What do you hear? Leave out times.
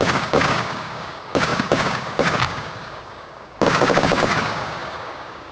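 A 100-shot firework cake firing shot after shot: sharp reports in quick succession, each group trailing off into a noisy burst.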